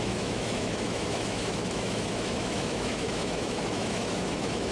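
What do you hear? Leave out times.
Steady rain falling on leaves and a corrugated roof, an even hiss.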